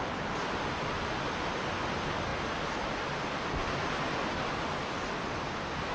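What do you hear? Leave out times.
Steady rushing noise of a waterfall's falling water.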